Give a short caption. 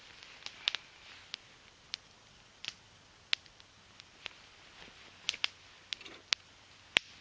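A small fire of split Douglas fir kindling crackling.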